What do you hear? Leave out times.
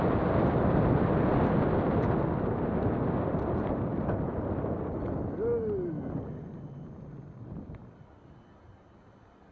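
Wind buffeting the handlebar action camera's microphone, with tyre rumble from a bicycle descending a paved trail at speed.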